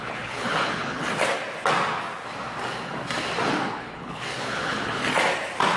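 Hockey goalie's skate blades scraping the ice in repeated swelling pushes as he shuffles and slides across the crease, with several sharp knocks of equipment on the puck and ice in between.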